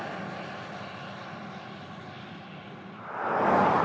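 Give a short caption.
Audi e-tron Sportback electric car passing at speed.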